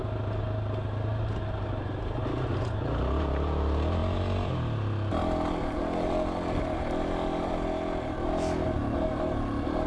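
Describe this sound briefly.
Yamaha XT250's single-cylinder four-stroke engine running under way.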